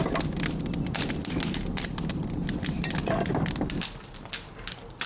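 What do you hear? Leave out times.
Fired clay bricks being stacked, clinking and knocking against one another in a long, uneven series of sharp clacks.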